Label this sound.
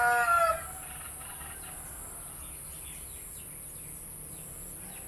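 rooster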